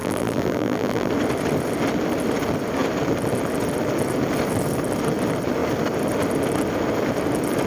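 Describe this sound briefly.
Motorcycle riding at a steady speed: wind rushing over the microphone and road noise, with the engine running underneath without changes in speed.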